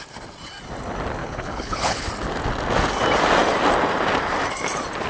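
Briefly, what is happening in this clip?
Electric 1/8-scale RC truggy (Associated RC8T-e) driving hard on dirt and grass: its knobby soft-compound tyres scrabble and throw up dirt under the motor's faint high whine.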